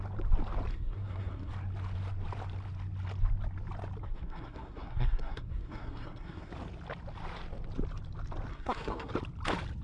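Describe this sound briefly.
Water sloshing and splashing as a woven basket of fish is dipped and worked by hand in a shallow ditch, with irregular splashes throughout.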